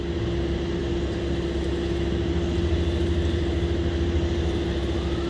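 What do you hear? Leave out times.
Tow-behind brush chipper running steadily at idle, an even engine hum with no wood being fed.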